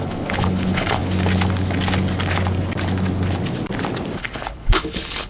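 A faint low hum fades out. About four and a half seconds in there is a sharp click, then a brief flurry of small crinkles and rustles from a paper packet and cloth being handled on a table.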